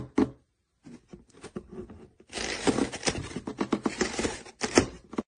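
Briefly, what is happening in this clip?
Cat chewing and scraping at the edge of a cardboard box: irregular crunching, scraping and tearing sounds.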